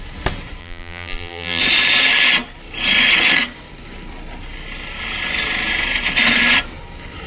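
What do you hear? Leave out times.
Turning tool cutting a green-wood goblet spinning on a Jet Mini lathe: four bursts of scraping hiss as the tool bites in and eases off, over a steady low hum.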